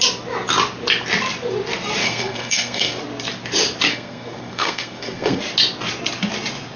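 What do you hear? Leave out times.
Dry fried snacks crunching: crumbled dry noodles and corn-stick snacks being chewed and picked at by hand on a steel plate. It is a steady run of sharp crackles and clicks.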